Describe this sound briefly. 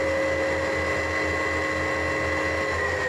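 Harrison lathe's VFD-driven three-phase motor and drive train running up.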